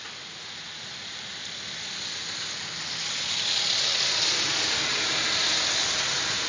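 Rain falling on a wet street, its steady hiss growing louder about two and a half seconds in, mixed with the tyre and engine noise of passing traffic.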